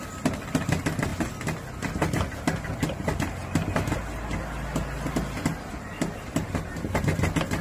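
Steady low background rumble, with many small clicks and taps scattered throughout.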